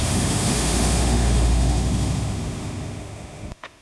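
A steady low rumbling noise with a hiss over it, holding an even level and cutting off suddenly near the end.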